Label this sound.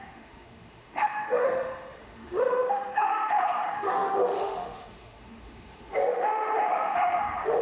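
dog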